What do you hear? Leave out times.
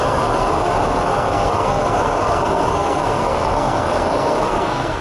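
Lathe running steadily with a pen blank spinning between centers, a constant mechanical hum.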